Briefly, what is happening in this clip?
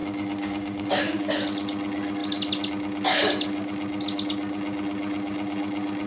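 A steady mechanical hum from a small motor runs throughout.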